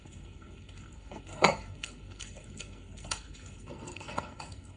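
Toy poodles biting and chewing pieces of cooked, deboned chicken wing: faint scattered wet clicks and snaps, with one louder click about one and a half seconds in.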